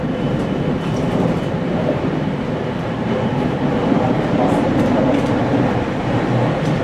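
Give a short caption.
JR Kyushu 817 series 3000-subseries electric train running between stations, heard inside the passenger car.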